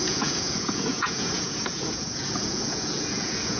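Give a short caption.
Steady high-pitched drone of insects, with a handful of short sharp clicks scattered through it.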